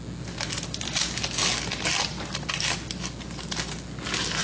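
Metallic foil wrapper of a 2012 Fleer Retro football card pack crinkling as it is torn open by hand: an irregular run of sharp, crackly rustles.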